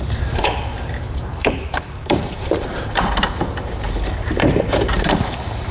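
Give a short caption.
Hands working on an engine bay's wiring and a bracket: scattered sharp clicks and knocks, about ten of them at uneven spacing, from parts and connectors being moved and tapped, over a faint low hum.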